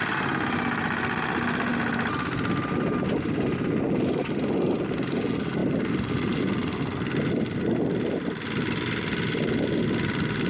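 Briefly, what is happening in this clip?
Single-cylinder Kubota diesel engines of two-wheel walking tractors running under load as they haul loaded trailers through a soft, muddy field, one tractor passing after another. The engine beat is uneven.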